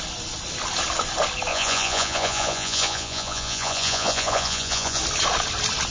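Several people walking through tall wet grass in shallow water: an irregular run of soft steps, grass swishing and water splashing underfoot.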